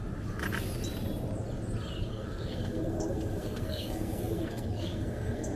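Birds chirping and calling in short, scattered notes over a steady low outdoor rumble, one sweeping call about half a second in.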